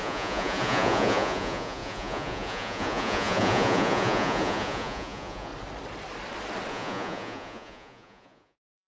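Sea surf breaking and washing onto a pebble beach, swelling twice early on, then fading out to silence about eight and a half seconds in.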